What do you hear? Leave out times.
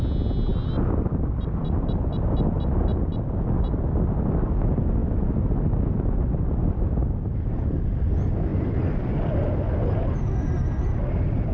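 Wind rushing over the microphone of a paraglider in flight.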